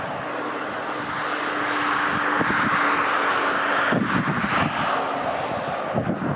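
Boeing 737-800's CFM56 jet engines on final approach, heard from the ground: a steady distant jet whine and rush, with a low fluttering rumble joining about three and a half seconds in.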